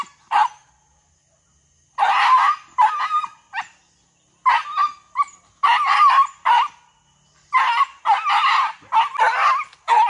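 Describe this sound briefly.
Hunting dogs barking over and over in quick runs of short, sharp barks.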